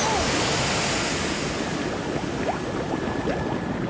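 Heavy water splash as a locomotive ploughs into deep floodwater over the track, then steady rushing and sloshing water that eases off slightly.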